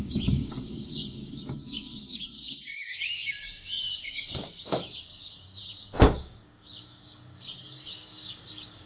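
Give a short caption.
Birds chirping steadily and rapidly, with a few falling whistled calls among them.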